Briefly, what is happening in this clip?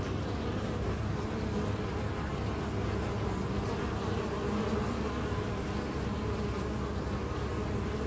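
Honey bees buzzing at a hive entrance, many flying in and out at once, a steady, dense hum of wings. This is heavy foraging traffic of returning pollen collectors.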